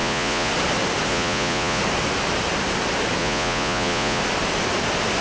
La cascade dans la grotte des Buttes Chaumont
14 mètres de large.
20 mètres de haut.
Décorée de stalactites dont les plus grandes atteignent 8 mètres.
Paris, France, 6 July 2009